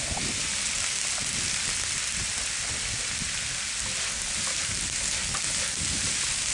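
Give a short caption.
Food frying and sizzling in a hot pan, stirred with a utensil that ticks against it now and then.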